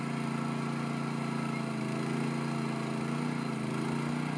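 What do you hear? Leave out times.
Small combustion engine on a line trolley, which drives the wheels through a hydraulic circuit, running steadily at idle.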